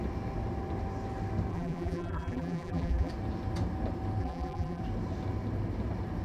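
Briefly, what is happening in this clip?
Alstom Citadis Dualis tram-train running along the line: a steady low rumble of wheels on rail with scattered clicks and knocks, and a faint, slightly wavering whine.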